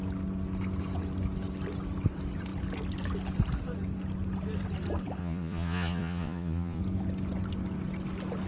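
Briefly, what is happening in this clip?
A steady low engine hum over light water noise, with a few sharp clicks.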